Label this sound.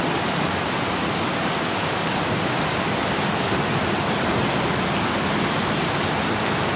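rain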